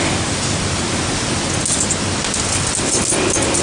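A few faint, light metallic clicks and jingles in the second half from the Speedweve darning loom's metal hooks as the sock and needle are worked on them.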